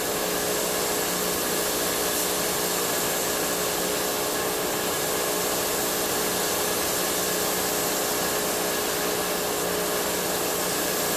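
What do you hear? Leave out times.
Steady rushing hiss of compressed air, with a constant hum under it, from spray-painting a car body with an air-fed paint spray gun.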